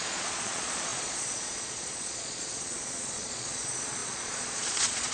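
Tropical forest ambience: insects keep up a steady high hiss, and a few sharp clicks come near the end.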